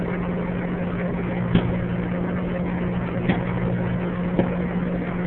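Microwave oven running with a steady hum while a bag of microwave popcorn finishes popping: a few sparse kernel pops, about two, three and a half and nearly four and a half seconds in. The slowing pops mean the popcorn is almost done.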